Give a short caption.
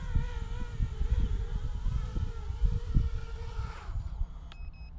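FPV acro quadcopter's brushless motors whining, the pitch swooping up and down again and again as the throttle is punched through acro moves.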